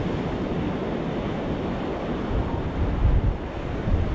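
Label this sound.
surf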